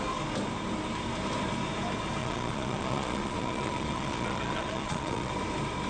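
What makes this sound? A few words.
motor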